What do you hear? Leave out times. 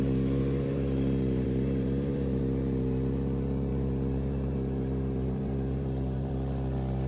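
Kawasaki Z900RS's 948 cc inline-four engine idling steadily.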